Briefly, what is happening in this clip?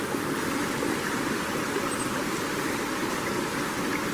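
Creek water running steadily, an even rushing without gusts or breaks.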